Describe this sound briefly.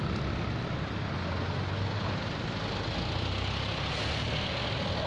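Road traffic: a steady low engine rumble from cars and trucks moving past close by.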